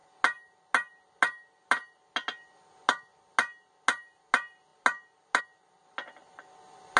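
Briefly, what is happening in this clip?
Blacksmith's hand hammer striking hot steel held in tongs on an anvil, drawing out a point on an old ball peen hammer head.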